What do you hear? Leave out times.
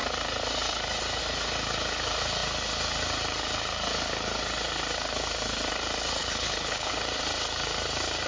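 Rescue helicopter running on the ground ahead of takeoff: a steady turbine whine over the even rush of the rotor, with no change in pitch or level.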